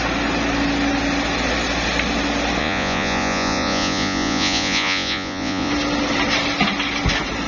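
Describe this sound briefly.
Hydraulic excavator's diesel engine running under load, its note rising and falling as the hydraulics work, with a few sharp clanks and knocks of the bucket and rock scattered through.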